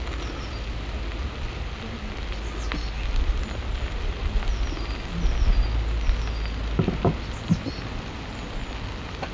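Frying pan of onions, potatoes and wild greens sizzling steadily on the heat, with a few light knocks about two and a half seconds in and again around six and a half seconds in.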